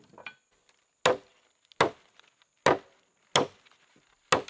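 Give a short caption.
Wood being chopped with a bladed tool.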